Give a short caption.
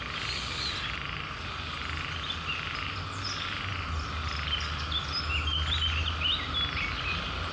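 Frog chorus: many frogs calling over and over on top of a steady high drone of calls.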